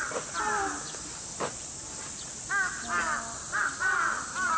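Crows cawing: repeated short, harsh calls in quick series, a few at the start, a lull, then a busy run of caws through the second half.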